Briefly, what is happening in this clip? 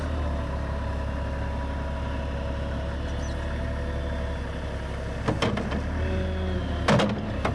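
The diesel engine of a JCB 403 compact articulated wheel loader runs and revs as the machine drives and works its bucket.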